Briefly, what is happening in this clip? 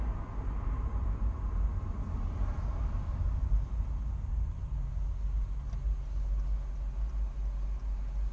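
Car driving, heard through a dashcam: a steady low rumble of road and engine noise.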